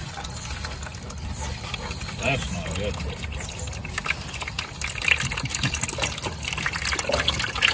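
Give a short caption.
Water pouring in a steady stream from the drain hole of a Wheel Horse lawn tractor casting and splashing into a plastic drain pan. The housing was holding water instead of oil.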